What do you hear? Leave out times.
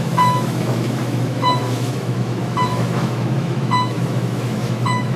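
Otis traction elevator car: a few knocks as the doors close.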